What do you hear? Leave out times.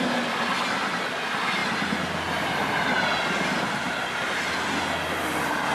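DR1AC diesel multiple unit approaching and passing close.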